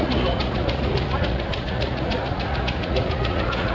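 Nasi goreng being stir-fried in a wok: a metal spatula clatters against the wok several times a second over a steady frying hiss.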